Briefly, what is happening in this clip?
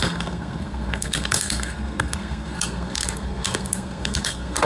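Thin clear plastic takeaway container clicking and crackling as it is handled and a disposable spoon cuts into a thick chocolate-and-cheese pancake inside it: a string of sharp, irregular clicks.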